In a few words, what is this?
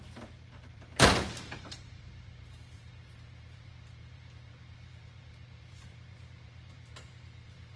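car engine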